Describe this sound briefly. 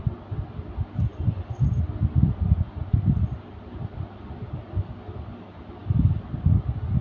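Low, irregular rumbling and muffled bumps of handling noise on a handheld phone's microphone, with a few faint high clicks.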